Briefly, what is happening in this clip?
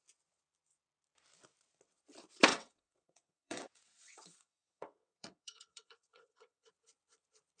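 Metal parts and tools being handled on a workbench: scattered clinks, taps and knocks, some sharp and loud, with short silences between.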